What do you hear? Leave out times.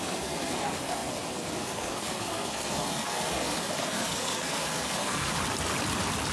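Ocean surf breaking on rocks and seawater rushing and washing through a rocky tide pool, a steady noise throughout.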